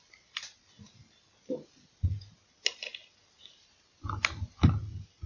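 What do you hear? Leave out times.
Irregular plastic clicks and snaps as a TV remote control's case halves and rubber keypad are pressed back together, with a few duller knocks of the remote against the table.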